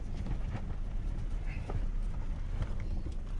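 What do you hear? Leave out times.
Pickup truck climbing a steep dirt farm track: a steady low rumble of engine and tyres, with wind buffeting the microphone.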